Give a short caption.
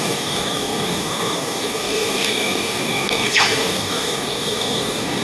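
Insects chirping steadily at one high pitch throughout.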